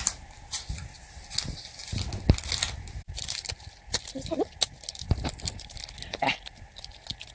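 A small cardboard mystery pin box being opened and the sealed black pouch inside pulled out and torn at: scattered rustling, crinkling and tearing. A short pitched sound falling in pitch comes right at the start.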